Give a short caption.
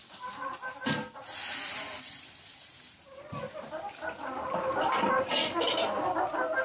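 A flock of laying hens clucking as they crowd around the feeders.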